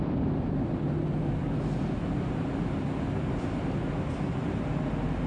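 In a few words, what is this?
train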